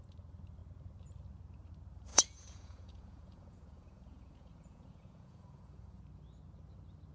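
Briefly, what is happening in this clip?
A golf club striking a golf ball in a full swing.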